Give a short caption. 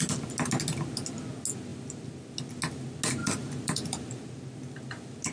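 Typing on a computer keyboard.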